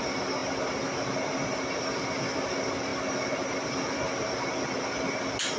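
Steady whirring of shop machinery with a faint high tone, then a single sharp hammer blow on metal about five and a half seconds in, ringing briefly.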